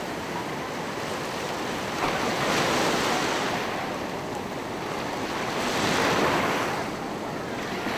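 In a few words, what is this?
ocean waves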